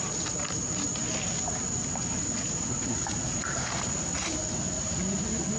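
A steady high-pitched insect drone, with scattered light rustles and clicks as young monkeys scamper over dry leaves and dirt.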